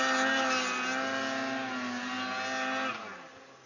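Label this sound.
snowmobile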